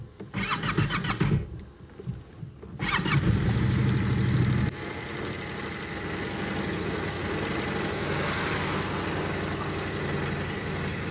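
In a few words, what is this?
vehicle engine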